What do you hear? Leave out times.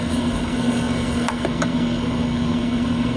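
A steady low mechanical hum, as from a motor or fan, with a few brief sharp clicks scattered through it.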